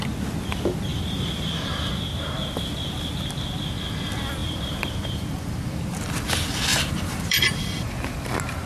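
Outdoor ambience: low steady background noise, with a thin, high, steady tone lasting about four seconds and a brief sharp crackle about seven and a half seconds in.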